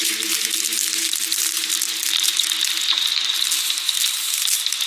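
Small pieces of ice crackling and fizzing as they melt: a dense, fast, irregular patter of tiny pops.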